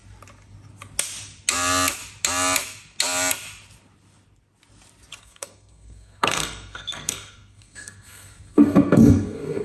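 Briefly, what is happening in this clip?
Wahl Magic Clip Cordless hair clippers buzzing in short on-off bursts: several brief runs.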